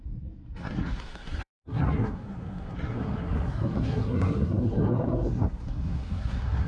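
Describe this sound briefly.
Wind buffeting the microphone of a camera carried on a moving bicycle, a steady low rumble.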